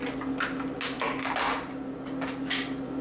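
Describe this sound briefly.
Kitchen utensils and dishes clinking and knocking: a string of irregular taps and clatters, busier at times, over a steady low hum.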